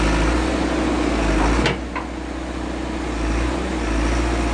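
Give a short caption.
A 1997 JCB 217 backhoe loader's diesel engine running steadily at idle.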